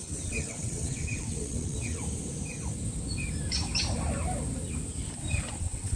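Asian small-clawed otters chirping: short, high, falling squeaks repeated once or twice a second, loudest about four seconds in.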